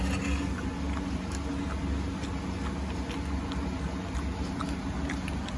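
A steady low mechanical hum, like a motor running continuously, with a few faint light clicks over it.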